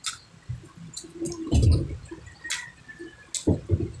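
Close-miked eating sounds: wet lip smacks and sharp mouth clicks while chewing, scattered through, with a louder low thump about two seconds in.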